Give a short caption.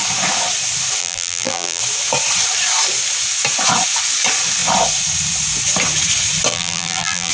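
Mutton pieces sizzling in hot oil and spice paste in a metal karai, with a metal spatula scraping and clinking against the pan as the meat is stirred.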